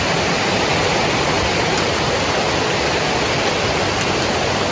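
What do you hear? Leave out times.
Steady rush of water from a rocky river's rapids, an even hiss.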